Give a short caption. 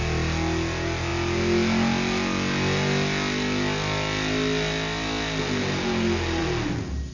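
V8 crate engine running on an engine dynamometer, heard through the test cell's window. It runs steadily with its pitch wavering.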